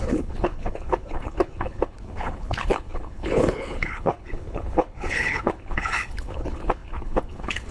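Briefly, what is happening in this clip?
Mouth sounds of eating sauce-coated enoki mushrooms: wet chewing and slurping of the strands.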